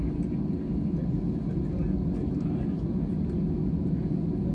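Steady low rumble of an Airbus A320-family jet's engines and wheels, heard inside the passenger cabin as the airliner rolls down the runway after landing.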